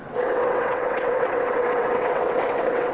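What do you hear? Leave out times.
Skateboard wheels rolling on pavement and concrete, broken again and again by sharp clacks of boards popping, landing and striking curbs.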